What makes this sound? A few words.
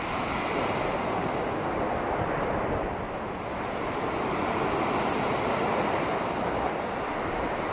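sea waves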